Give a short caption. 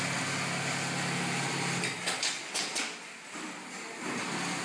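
Computer-controlled industrial pattern sewing machine stitching at a steady speed.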